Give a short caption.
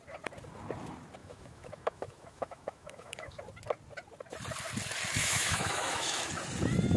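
Chef's knife cutting mushrooms on a wooden cutting board.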